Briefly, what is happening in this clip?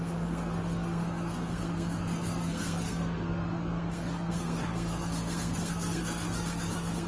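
A steady mechanical hum: a low drone holding one pitch over an even hiss, unchanging throughout.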